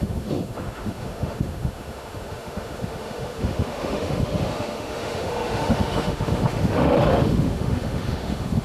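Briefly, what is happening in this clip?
Suzuki V-Strom 650's V-twin engine running at a steady cruise, heard faintly under wind rush and buffeting on the microphone.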